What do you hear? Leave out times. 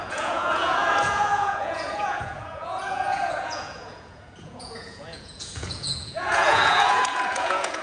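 Volleyball rally in a gym: players shouting, sneakers squeaking on the hardwood floor and the ball being struck.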